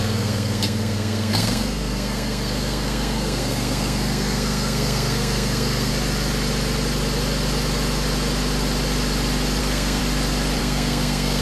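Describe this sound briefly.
Toro stand-on mower's engine running steadily as the machine is driven.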